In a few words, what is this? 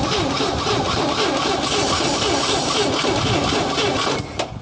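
starter motor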